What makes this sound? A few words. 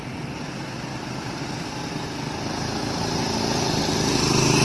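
engine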